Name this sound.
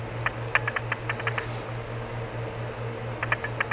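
hand handling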